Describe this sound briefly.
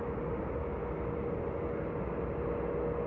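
Steady low rumble of a large container ship's engine and propeller as it moves slowly past close by.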